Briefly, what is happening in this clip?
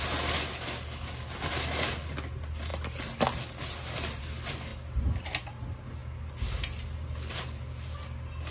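Plastic grocery bag rustling and crinkling as wrapped groceries are lifted out and set down, with many short light knocks and clicks.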